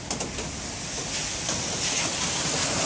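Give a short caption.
Thunderstorm outdoors.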